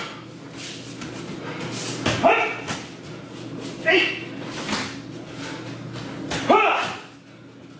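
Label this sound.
martial arts practice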